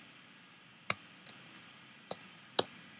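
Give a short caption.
Computer keyboard keystrokes: scattered single key presses and short runs of typing, several of them sharp and loud.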